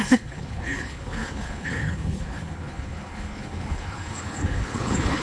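Road and engine noise inside a moving car, a steady low rumble, with a couple of short knocks at the very start; the noise swells near the end.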